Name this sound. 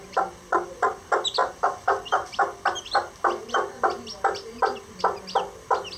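hen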